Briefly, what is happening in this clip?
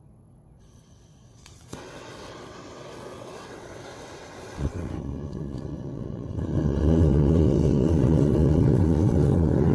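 Gas burner of a backyard metal-melting furnace being lit and run up to heat a crucible of aluminum ingots.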